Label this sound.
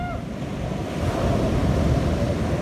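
ocean surf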